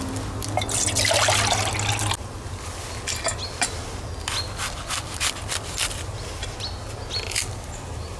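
Liquid poured from a stainless steel bottle for about a second and a half, followed by a few short crisp clicks and crunches as a knife cuts into an apple.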